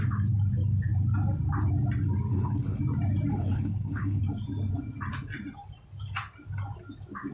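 Knife clicking and scraping on a ceramic plate while fried tofu is cut into cubes, a few sharp clicks scattered through, over a low rumble that fades about six seconds in.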